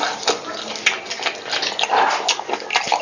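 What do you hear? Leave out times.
Close-up eating sounds: a man chewing fried chicken and rice, licking his fingers and pulling a piece of crispy fried chicken apart by hand, with many short mouth clicks.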